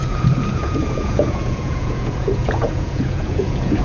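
Steady low rumble with a thin, slightly wavering whine from a boat's motor, and a few faint ticks.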